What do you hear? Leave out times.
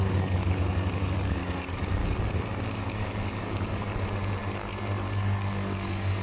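Multirotor drone's electric motors and propellers buzzing steadily, recorded by its onboard camera, with small shifts in pitch as it manoeuvres.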